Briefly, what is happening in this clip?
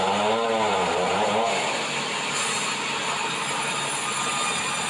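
Sawmill band saw cutting red meranti timber, its pitch wavering as the blade works through the wood.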